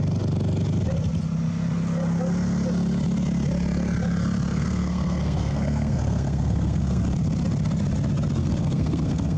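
Off-road motorcycles riding past one after another, their engines running loudly and without a break. The pitch slides up and down as the bikes rev and pass.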